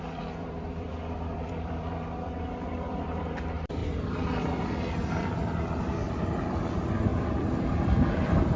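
Steady engine hum of an idling vehicle. After a sudden cut about four seconds in, a louder, noisier running sound beside a METRO light-rail train at the platform, slowly growing louder.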